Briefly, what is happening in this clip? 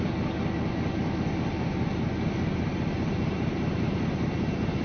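Dinglong flexo folder gluer box-making machine running steadily while feeding corrugated sheets: a loud, even mechanical din with a fast rhythmic clatter and a steady hum.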